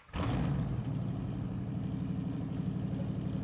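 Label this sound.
motorcycle engine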